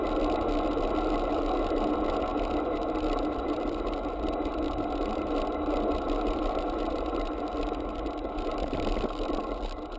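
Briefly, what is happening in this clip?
Mini BMX bike rolling fast along a tarmac pavement, heard from on the bike: a steady rumble and rattle of tyres and frame.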